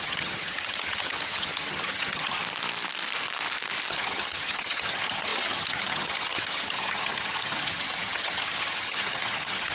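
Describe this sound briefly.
Steady rain falling, with frequent sharp ticks of drops striking close by.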